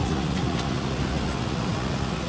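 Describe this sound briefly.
Steady low rumble of an airliner cabin's air system.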